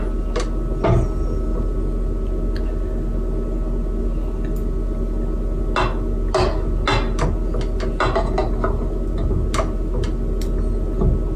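A spatula scraping and tapping against a small container as thick caramel is scraped out, in scattered light clicks and knocks, a few near the start and more about halfway through. A faint steady hum runs underneath.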